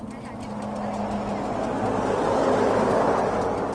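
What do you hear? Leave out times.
Road traffic passing.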